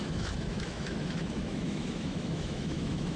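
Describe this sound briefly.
Wind buffeting the microphone in a steady low rumble, with a few short clicks of a serving spoon against a metal pan.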